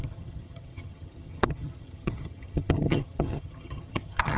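Irregular close knocks and rubbing thumps over a low rumble, starting suddenly about one and a half seconds in: handling noise on the camera fixed to the kayak.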